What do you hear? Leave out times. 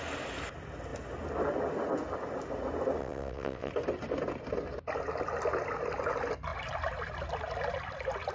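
Magicteam white-noise sound machine playing a series of its built-in nature-sound tracks.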